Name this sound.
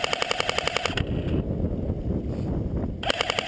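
airsoft gun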